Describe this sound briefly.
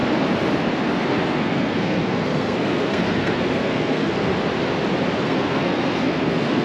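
Steady rushing wash of sea surf breaking along the shore, mixed with wind noise on the microphone.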